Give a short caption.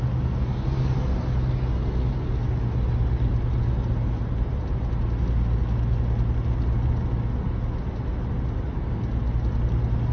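Steady low engine and tyre rumble heard inside a moving car's cabin at cruising speed.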